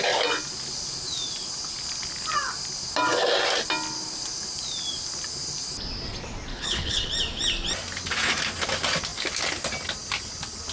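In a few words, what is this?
sizzling oil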